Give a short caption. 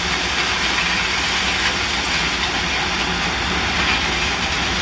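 Railway work train or track machine running on newly laid track: a steady heavy rumble with rail clatter.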